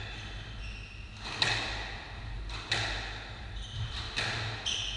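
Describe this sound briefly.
Squash rally.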